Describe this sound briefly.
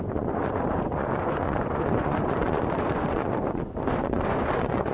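Wind rushing over the microphone from a moving car, mixed with road and engine noise.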